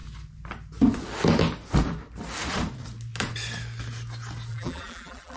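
Cardboard shipping box being handled and shifted on a concrete floor: a few knocks and thumps, then rubbing and scraping of cardboard.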